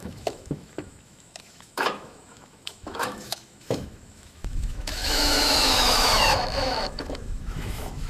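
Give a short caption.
Cordless drill driver, not an impact, driving rubber-washered roofing screws through steel roof panels.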